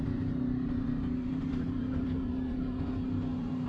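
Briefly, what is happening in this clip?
A motor vehicle's engine running at a steady pitch.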